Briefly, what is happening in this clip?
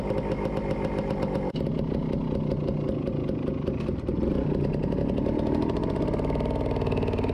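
A few knocks.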